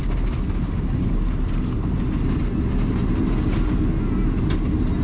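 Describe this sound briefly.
Cabin noise of a Boeing 767-300ER landing, heard beside the wing: a steady low rumble of airflow and engines on final approach.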